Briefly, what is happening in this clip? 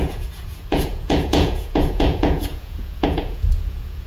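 Chalk writing on a green chalkboard: clusters of short scratching strokes and light taps as characters are written, with brief pauses between groups of strokes.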